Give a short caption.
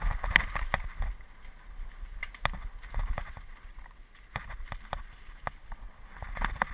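Mountain bike rolling fast over a rough, leaf-covered, stony trail.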